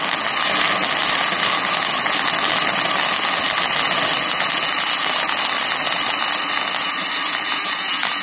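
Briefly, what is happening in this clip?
Steady wind rush and tyre noise from a road bicycle riding on asphalt, heard through a rear-facing camera mounted on the bike.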